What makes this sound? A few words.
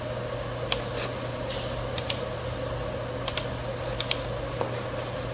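computer mouse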